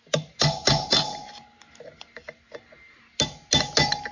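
Hammer tapping a steel punch to bend up the lock tabs against the rear sprocket's mounting nuts: two quick runs of about four sharp metal taps, each ringing briefly, with a few faint ticks in between.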